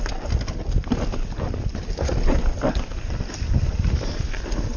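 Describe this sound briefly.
Mountain bike riding downhill over a rough, leaf-covered trail of rocks and roots: irregular rattling and knocking from the bike and tyres over the bumps, with a low wind rumble on the microphone.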